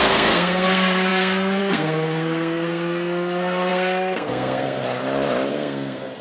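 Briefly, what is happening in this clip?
Rally car engines at full throttle, the pitch climbing and dropping back sharply at each quick upshift, about five shifts in a row.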